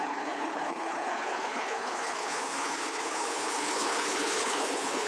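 Pack of Pure Stock dirt-track race cars running at speed, many engines together as one steady drone. It swells louder about four seconds in as the field passes nearest, then eases off.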